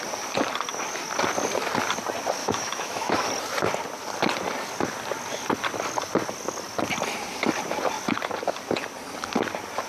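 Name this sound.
footsteps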